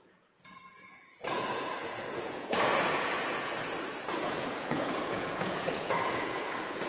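Badminton rackets striking the shuttlecock in a rally: about six sharp hits starting some one and a half seconds in, roughly one a second, each ringing on in the echoing hall.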